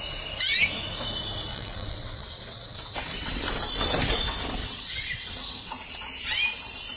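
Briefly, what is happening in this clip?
Red mosaic canary hens chirping and twittering in their cages, a steady stream of high calls.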